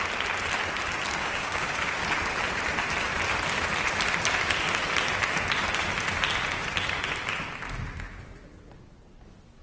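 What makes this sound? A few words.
applause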